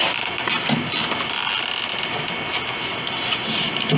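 Metal clicks and a short scraping grind as locking pliers grip and turn a bolt on a grand piano's plate. A sharp knock comes near the end.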